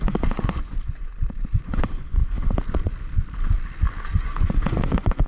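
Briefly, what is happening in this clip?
Mountain bike riding fast down a rocky dirt trail: the tyres crunch over stones while the bike rattles and knocks without pause over the bumps, over a steady low rumble.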